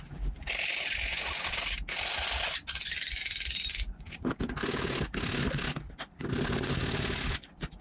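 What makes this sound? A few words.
file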